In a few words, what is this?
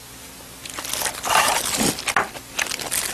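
utensils on plate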